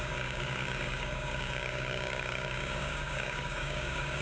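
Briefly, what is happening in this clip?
A biplane's piston engine running steadily in cruising flight, with the rush of the airflow over the wing. The engine note and the wind noise hold constant throughout.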